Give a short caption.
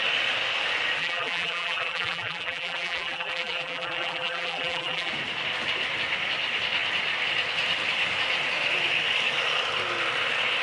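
Several model railway trains running at once: a steady, loud, high whirring of their small electric motors and gearing, with light clicks from the wheels on the track.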